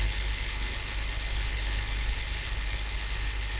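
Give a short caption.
Loud, steady electrical mains hum with an even hiss and a few faint steady whine tones, unchanging throughout.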